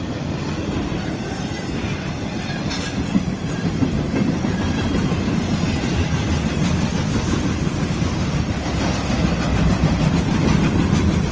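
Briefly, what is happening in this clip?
A BNSF intermodal freight train's container and trailer cars rolling past: a steady rumble of steel wheels on the rails, with a few sharp clicks as wheels cross rail joints.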